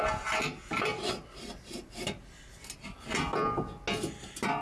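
Cast aluminium sump of a Ford Zetec engine scraping and knocking against the engine as it is worked up into place, in a series of short, irregular scrapes, some with a brief metallic ring.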